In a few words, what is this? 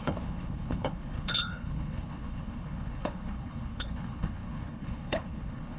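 glass bottles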